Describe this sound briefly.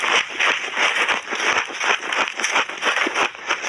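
Close-miked crunching and crackling of frozen layered shaved ice as it is bitten and chewed in big mouthfuls: a continuous run of crisp cracks.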